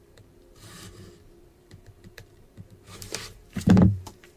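Gloved hands handling a cardboard trading-card box on a table: light rubbing and scraping, a small knock at the start, and a louder scrape and heavy thud of the box about three and a half seconds in.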